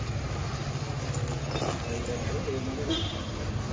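A motor scooter engine running steadily, with light metallic clinks from an elephant's leg chains as it walks.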